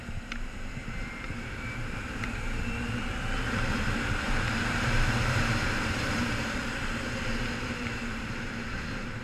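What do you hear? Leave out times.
Kawasaki Ninja 250R's parallel-twin engine running under a rider at low street speed.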